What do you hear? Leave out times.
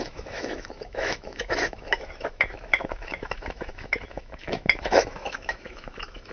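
Close-miked eating of cola-braised chicken: wet chewing and biting, with the wooden spoon clicking and scraping on the ceramic plate.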